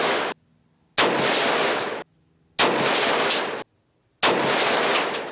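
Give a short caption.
A string of 6.5 Creedmoor rifle shots from a muzzle-braked Axelson Tactical Hurricane rifle firing Nosler 140 grain match ammunition.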